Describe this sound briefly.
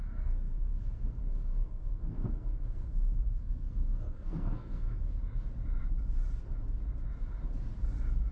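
Cabin noise of a Maruti Suzuki Jimny crawling in low-range four-wheel drive over a wet, stony river bed: a steady low drone from the engine and tyres.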